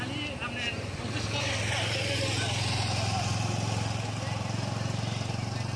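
A motor vehicle's engine hum passing close by, growing louder to its peak about halfway through and then easing off, with faint voices in the background.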